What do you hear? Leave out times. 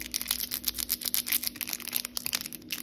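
Plastic candy and chewing-gum wrappers crinkling and crackling as fingers handle and squeeze them, in dense runs with a few short pauses.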